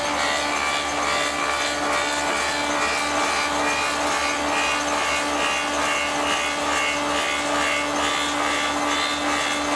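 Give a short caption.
1885 Ober copying lathe running steadily, machining a wooden axe handle, with the cutting noise of wood over a steady hum of several held tones.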